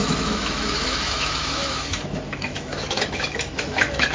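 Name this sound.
tap water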